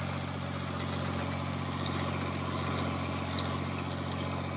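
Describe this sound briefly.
Farm tractor engine running at a steady speed, heard close up from the driver's seat as a constant, even engine hum.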